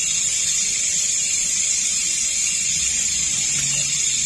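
Steady high-pitched chorus of night insects, an unbroken buzzing hiss.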